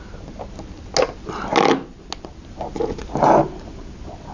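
Small wire cutters snipping and crunching through the end of a thick coaxial cable, struggling with a cable too thick for them: a few separate sharp snips and scrapes, the loudest about two seconds in.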